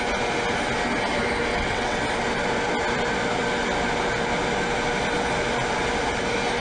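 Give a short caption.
Electric heat gun blowing steadily.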